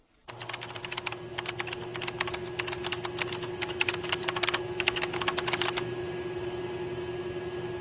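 Typing on a computer keyboard: quick runs of key clicks with short pauses between them, stopping about six seconds in. A steady low hum starts with the typing and carries on underneath.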